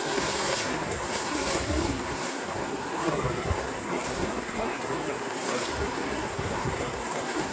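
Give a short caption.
Steady background hiss with a few light knocks and clicks as a camera-lens-shaped coffee mug and its lid are handled and set on a table.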